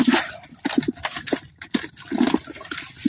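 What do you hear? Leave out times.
Shallow water splashing and sloshing in irregular bursts as a hand landing net scoops fish out of a netting fish trap, with a few brief sudden breaks.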